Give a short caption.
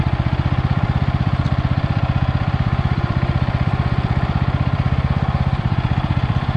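Walk-behind tractor engine running steadily at an even speed under load while it pulls rotary weeding hoes through potato inter-rows.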